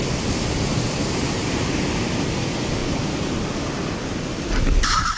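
Steady rushing of surf and wind, with wind buffeting the microphone. A loud, brief rustling burst comes about four and a half seconds in.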